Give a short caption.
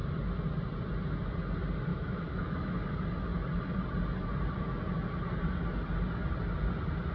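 Automatic car wash heard from inside the car.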